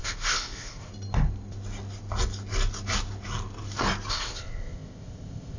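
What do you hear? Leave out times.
Knife sawing back and forth through the crust of a braided cinnamon raisin loaf in quick rasping strokes.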